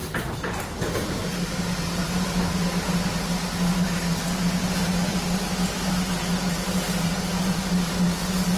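Metro train standing at a station platform. Its doors slide open with a clatter at the start, then the train's equipment keeps up a steady low hum over a rushing background.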